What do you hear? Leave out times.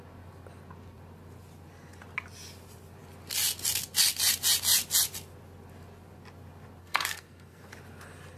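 Plastic toy fruits being cut and handled: the halves are pulled apart at their velcro joins with several short ripping sounds, among many light clicks and knocks of hard plastic pieces against each other, the plate and the board. A steady low hum runs underneath.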